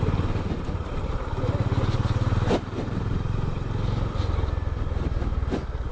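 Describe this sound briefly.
Honda CB350 RS single-cylinder motorcycle engine running at low riding speed, a steady low pulsing.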